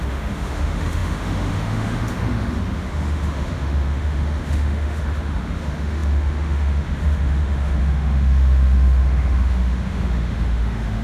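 Street traffic: vehicles passing, with a steady low rumble that swells to its loudest about eight and a half seconds in.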